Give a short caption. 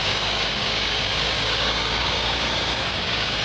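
BMW R1250 GS Adventure's boxer-twin engine running under way, heard with a steady rush of wind and road noise.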